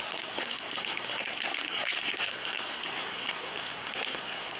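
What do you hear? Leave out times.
A capybara chewing and biting into a yam: a faint, irregular run of small crunching clicks.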